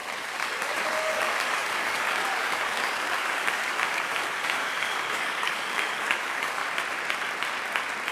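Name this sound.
applause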